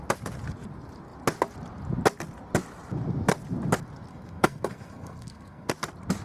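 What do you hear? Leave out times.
Gusts of wind buffeting the microphone, with dozens of irregular sharp clicks and knocks.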